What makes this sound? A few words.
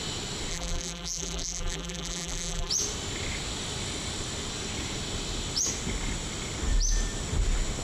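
chirping animal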